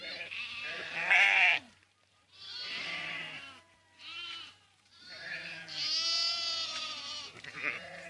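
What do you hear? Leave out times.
A flock of sheep bleating.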